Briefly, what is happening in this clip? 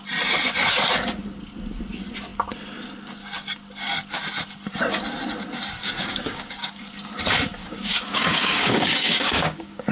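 Handling noises as braided fabric-covered lamp cable is pulled through a wooden lamp base.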